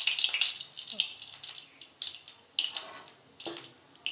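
Hot oil sizzling around lauki koftas deep-frying in a kadhai, loud at first and dying down over the first couple of seconds into scattered pops and clicks as the fried koftas are lifted out with a steel slotted spoon.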